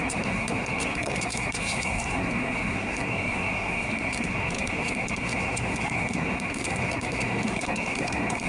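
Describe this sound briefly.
A metal lighter being spun and turned in the fingers: scattered light metallic clicks and taps.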